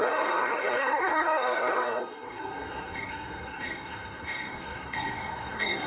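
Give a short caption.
Nathan Airchime K5LA five-chime horn on an Amtrak GE P42DC diesel locomotive, sounding a chord in three blasts.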